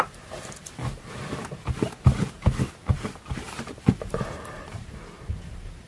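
Irregular light taps, knocks and rustles of hands handling a sheet of painted card and a cloth on a craft desk, with a few louder thumps among them.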